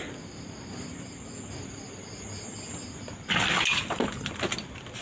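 A cricket chirps faintly and steadily, about four pulses a second. About three and a half seconds in comes a loud burst of rustling and crackling, as dry banana leaves and undergrowth are brushed through on foot.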